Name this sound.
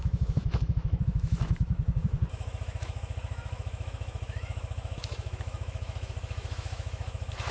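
motorcycle engine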